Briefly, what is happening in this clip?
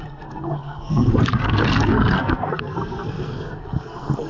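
A scuba diver breathing through a regulator underwater.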